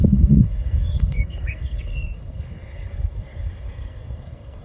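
Outdoor ambience: a steady high insect-like trill pulsing about three times a second, with a few short bird chirps between one and two seconds in. A brief low rumble at the start dies away within the first half second.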